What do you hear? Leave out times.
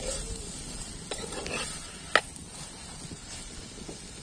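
Diced sponge gourd frying in oil, sizzling as a steel spoon stirs and scrapes it around the pan, the sizzle growing quieter.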